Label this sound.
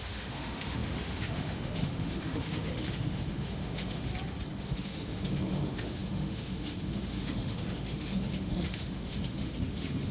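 thunder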